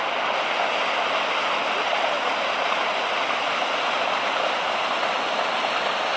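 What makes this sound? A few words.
rushing water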